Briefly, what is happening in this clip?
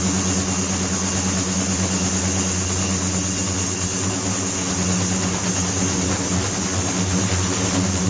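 Ultrasonic cleaning tank running with its liquid-circulation pump.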